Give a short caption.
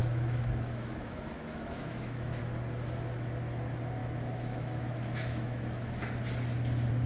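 Steady low hum in a small tiled bathroom, swelling and fading in loudness, with a few faint clicks over it.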